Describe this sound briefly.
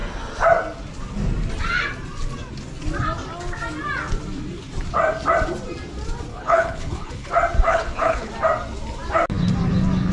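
A dog barking over and over, mostly in quick runs of two or three barks, with people's voices around it.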